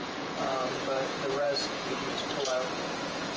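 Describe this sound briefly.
Indistinct speech in short phrases over a steady background hiss.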